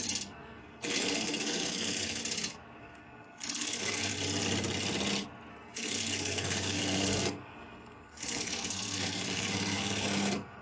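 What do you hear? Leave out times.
A wood lathe spins a dry spalted birch bowl blank while a gouge takes repeated cuts along its outside.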